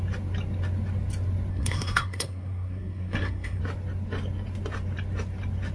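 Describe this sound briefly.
Person eating: crunchy bites into a raw cucumber and chewing, with many short crisp crackles and a couple of sharper crunches, over a steady low hum.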